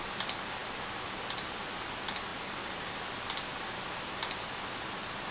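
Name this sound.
computer mouse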